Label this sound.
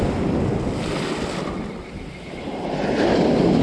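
ocean surf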